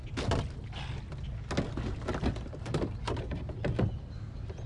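Irregular knocks and thumps of gear being handled on a plastic kayak while its folding seat is set in place, the loudest knock about four seconds in, over a steady low rumble.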